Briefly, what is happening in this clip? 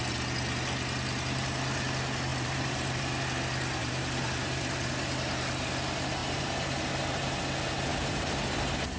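GMC one-ton dump truck's engine idling steadily.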